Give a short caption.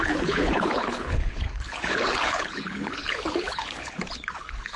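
Inflatable kayak being paddled.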